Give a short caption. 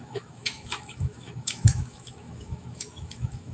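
Metal fork clicking and scraping against a plate while scooping noodles, in irregular light taps, with soft chewing sounds between them.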